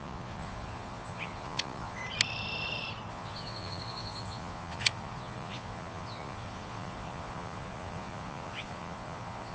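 Outdoor ambience with birds calling: a short, several-toned call about two and a half seconds in and a rapid high trill about a second later. A few sharp clicks are heard too, the loudest about four and a half seconds in.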